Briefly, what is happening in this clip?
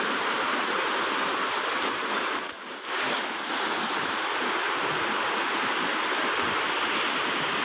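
Fast, muddy river rushing over rocks in rapids.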